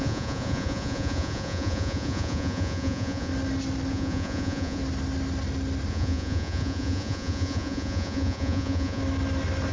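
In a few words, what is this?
diesel locomotive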